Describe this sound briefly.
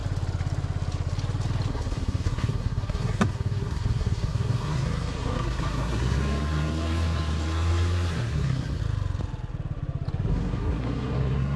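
Motorcycle engine running under way, its revs rising and falling with the throttle and dropping off briefly a few times, on a rough, broken road.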